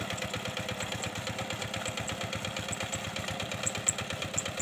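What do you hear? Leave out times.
Single-cylinder diesel engine of a two-wheel hand tractor running steadily under load as it ploughs a flooded rice paddy.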